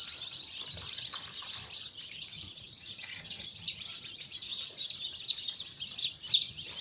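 Many newly hatched chicken chicks peeping continuously inside an incubator, a dense chorus of short high chirps, with a few soft knocks from the egg trays being handled.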